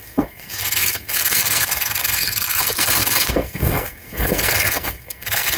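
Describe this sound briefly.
Hand sanding of a stabilized red cedar knife handle: back-and-forth rubbing strokes of abrasive on wood.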